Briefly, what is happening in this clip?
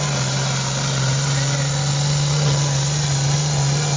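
Massey Ferguson tractor's diesel engine running flat out at a steady pitch under full load, dragging a weight-transfer pulling sled.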